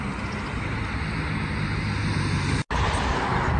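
Outdoor street background: a low, steady rumble of road traffic. The sound drops out for an instant about two and a half seconds in.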